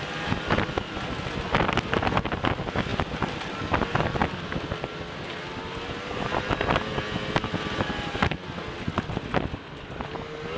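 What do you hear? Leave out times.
Racing snowmobile's engine running at speed on a bare dirt trail with no snow, its pitch rising and falling with the throttle. Frequent knocks and rattles come from the sled hitting bumps.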